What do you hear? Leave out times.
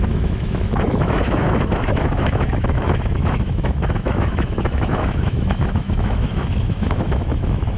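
Wind buffeting the microphone of a camera on a moving motorcycle, over the steady drone of the engine and road noise.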